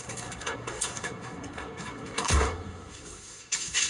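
A steady low hum, then a built-in oven's door is shut with a single loud thud about two and a half seconds in, ringing briefly.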